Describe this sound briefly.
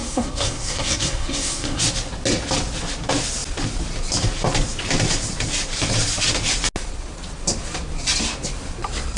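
Hands kneading soft baklava dough in a stainless steel bowl: rubbing and squashing sounds with scattered short knocks against the bowl.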